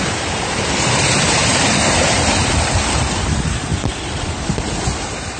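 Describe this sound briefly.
Sea water rushing and splashing along a sailing yacht's hull as it moves under sail, with wind blowing across the microphone.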